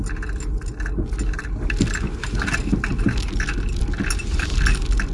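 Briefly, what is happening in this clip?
Car rolling slowly along a rough, unpaved alley, heard from inside the cabin: a steady low rumble with constant light jingling and rattling clicks from small loose objects shaken by the bumps.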